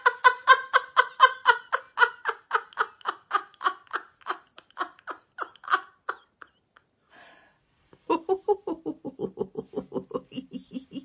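A woman laughing hard in rapid, even ha-ha pulses, high-pitched and loud at first, then tapering off over about seven seconds. After a breath, a second run of rapid, lower-pitched laughter follows.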